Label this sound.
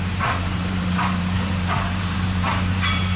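steam locomotive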